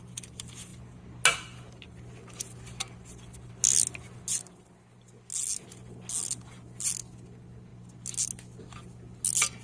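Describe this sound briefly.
Hand ratchet with a T30 Torx bit working loose the retaining bolt of a wheel speed sensor: a string of single sharp metal clicks at uneven intervals, over a faint steady low hum.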